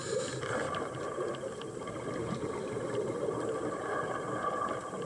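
Underwater ambience: a steady motor hum carried through the water, with faint scattered clicks.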